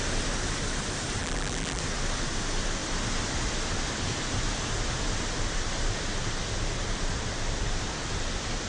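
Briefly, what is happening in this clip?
Rushing water of a cascading mountain stream and waterfall: a loud, steady roar without a break.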